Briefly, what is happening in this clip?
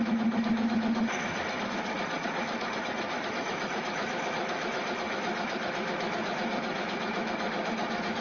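Milling machine face-milling a metal block with an indexable-insert face mill: a steady mechanical cutting sound with a strong low hum.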